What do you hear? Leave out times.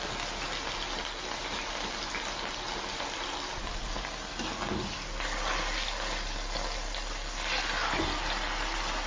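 Chicken breast searing in a frying pan: a steady sizzle, with a few knocks and scrapes of a utensil as the breast is turned.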